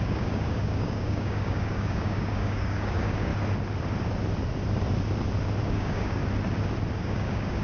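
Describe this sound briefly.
Jabiru J160 light aircraft in flight: its four-cylinder engine and propeller running at a steady cruise drone, buried in heavy wind rush over the microphone.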